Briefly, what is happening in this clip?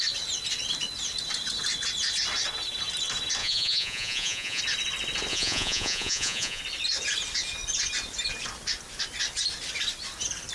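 Several domestic canaries chirping and singing in a cage: a busy stream of short high chirps.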